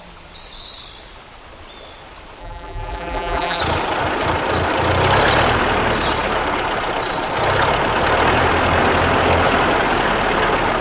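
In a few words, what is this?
car engine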